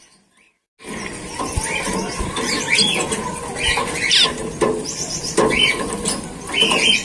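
A cage of Bengalese finches and zebra finches chirping together, many short, high, squeaky calls overlapping. The sound drops out briefly about half a second in, then the chirping resumes.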